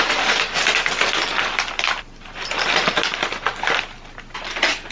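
Plastic snack bags crinkling and rustling as they are picked up and handled, a quick run of sharp crackles that pauses briefly before a last burst near the end.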